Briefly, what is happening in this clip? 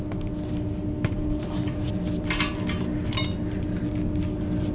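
Scattered light clinks and rustles as gloved hands work rope and chain around metal ceiling hanger rods to strap up a valve, over a steady low hum.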